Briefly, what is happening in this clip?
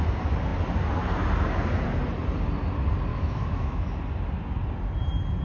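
Outdoor waterside ambience: a steady low rumble with traffic in the background.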